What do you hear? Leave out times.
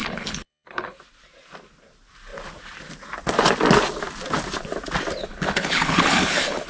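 Rubble stones knocking and clattering against each other and a metal basin as they are loaded and carried, in irregular runs of rattling with a few sharp knocks.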